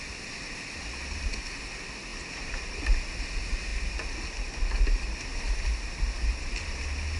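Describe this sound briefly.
Whitewater rapids rushing steadily around a kayak, heard close up from the boat, with a few sharp knocks and thumps from the paddle and water striking the boat.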